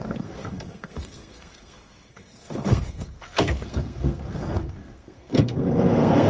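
Gear being handled: a dry bag and other bags rustling and bumping, several knocks, then a louder stretch of rustling and scuffing near the end.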